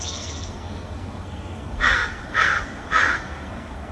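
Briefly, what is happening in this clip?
Bird calls over a steady low hum: a few faint chirps early on.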